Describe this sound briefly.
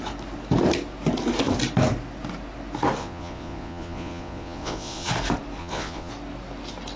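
Rustling wrapping and the knocks of a shoe box as a new sandal is unpacked.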